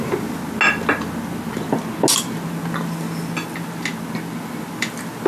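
Tabletop clinks and clicks as a small seasoning jar is handled and set down and a fork is used on a plate: two sharp clicks about a half and two seconds in, with a few fainter ticks between.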